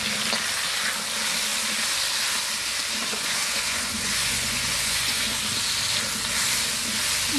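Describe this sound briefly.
Cubed vegetables and chilli paste sizzling in hot oil in an aluminium kadai, stirred with a flat metal spatula that scrapes and clicks against the pan. The sizzle is a steady hiss throughout.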